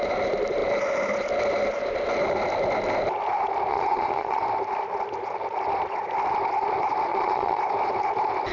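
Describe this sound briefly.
Steady underwater noise from the submerged camera: a loud hiss with several fixed, whistle-like tones, changing abruptly at each cut between shots.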